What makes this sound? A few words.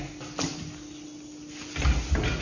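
cabinet door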